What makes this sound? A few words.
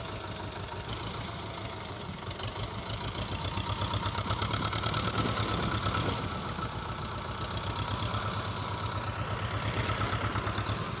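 tractor engine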